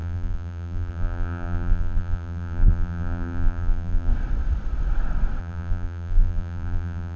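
Steady low rumble and hiss from Mount Yasur's crater as the vent degasses, mixed with wind buffeting the microphone. One short knock about two and a half seconds in.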